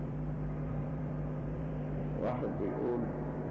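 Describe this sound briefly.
Steady low electrical hum with an even background hiss from the microphone and recording chain while nobody speaks.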